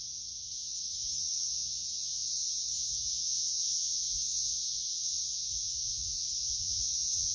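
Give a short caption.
Dense chorus of cicadas: a steady high-pitched drone.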